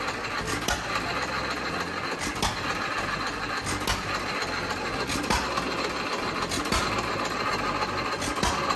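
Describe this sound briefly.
1923 Fairbanks Morse 1½ hp single-cylinder hit-and-miss engine running warm after a hand start.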